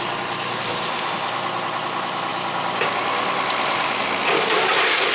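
John Deere loader tractor's diesel engine running steadily, with a louder, rougher stretch about four and a half seconds in.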